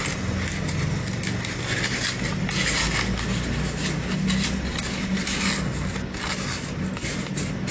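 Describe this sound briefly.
Origami paper being folded and creased by hand on a tabletop: soft rustling, scraping and small crinkly clicks as the folds are pressed down, over a faint steady low hum.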